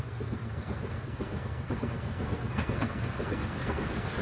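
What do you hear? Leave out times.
A BR Standard Class 9F steam locomotive, running tender-first, passes close by at the head of a rake of coaches, with the wheels clicking over the rail joints. The sound builds as the train comes up, stays loud while the coaches go by.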